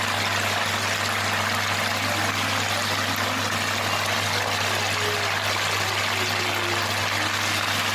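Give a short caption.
A whole marinated chicken deep-frying in oil in a pan, making a steady sizzling and bubbling over a low flame. A steady low hum runs underneath.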